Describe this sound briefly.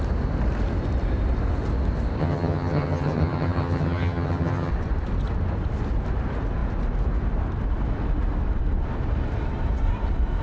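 Electric train running: a steady low rumble with a motor whine that holds.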